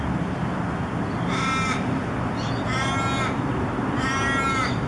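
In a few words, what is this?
bird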